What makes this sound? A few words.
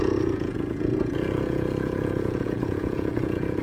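motorcycle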